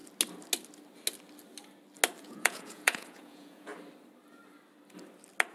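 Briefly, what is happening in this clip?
Fresh ginger being crushed with a hard object: irregular sharp knocks and clicks, sometimes two close together.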